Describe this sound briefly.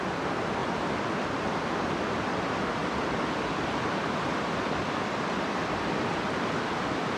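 A shallow, rocky mountain stream running over riffles close by: a steady, even rush of water that holds unchanged throughout.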